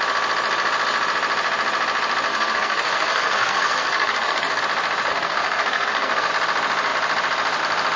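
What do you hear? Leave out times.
Diesel engine of a large wheeled feller buncher running steadily and loudly as the machine drives down off a trailer ramp onto pavement.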